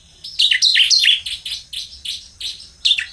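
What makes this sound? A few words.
prinia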